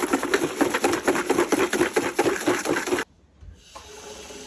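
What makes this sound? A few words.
water tap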